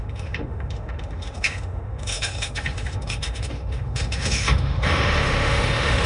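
A food truck's engine being cranked by the starter without catching, with keys jangling at the ignition. The sound grows louder in the last couple of seconds. A mechanic put the no-start down to too little petrol in the tank.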